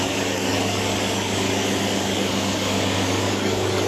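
Mahindra Arjun Ultra-1 555 DI tractor's four-cylinder diesel engine running at full throttle with a steady, unchanging note, pulling hard under load in a tractor tug-of-war.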